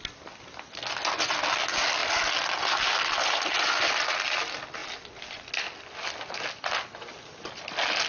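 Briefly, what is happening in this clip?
Kittens eating dry kibble from a plastic dish.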